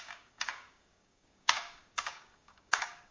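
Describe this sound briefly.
Typing on a computer keyboard: several runs of rapid keystrokes with pauses and single key taps in between.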